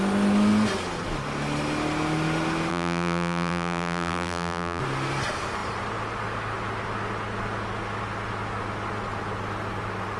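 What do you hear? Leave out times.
Turbocharged Nissan Micra's engine heard from inside the cabin, accelerating hard with rising revs.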